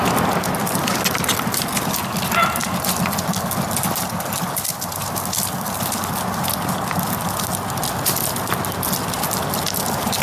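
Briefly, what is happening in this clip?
Stroller wheels rolling over a concrete sidewalk: a steady rumble with many small clicks and rattles.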